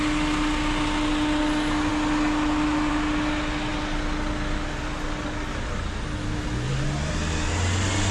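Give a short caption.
City street traffic: a motor vehicle passes.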